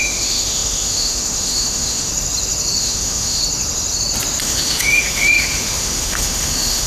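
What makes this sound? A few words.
rooster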